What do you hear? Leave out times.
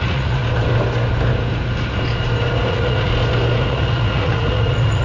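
A large fishing boat's engine running steadily: a loud, unbroken low drone with a few steady higher tones over it.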